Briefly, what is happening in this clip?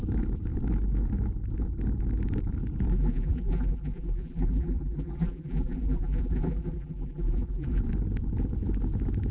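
Steady low rumble of a bicycle riding along a packed gravel trail: wind buffeting the bike-mounted camera's microphone, mixed with tyre noise on the trail surface.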